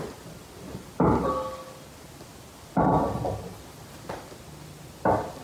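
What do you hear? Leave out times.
Metal clanks from handling a Ford flathead V8 crankshaft stood on end.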